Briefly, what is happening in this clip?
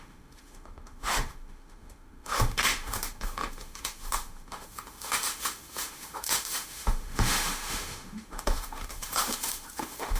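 Boxes of Upper Deck Allure hockey cards being handled and unwrapped: plastic wrap tearing and crinkling.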